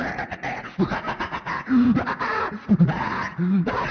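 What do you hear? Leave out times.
Loud meme screaming: human voices yelling, groaning and laughing in quick succession.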